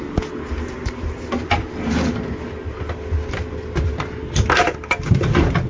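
Scattered clicks, knocks and rustles of someone moving through a closet and handling things on a wooden shelf, busiest near the end, over a steady low hum.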